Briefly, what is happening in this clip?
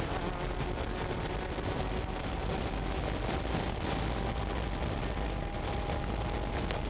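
Vintage Fiat race car engine at full throttle, heard on board.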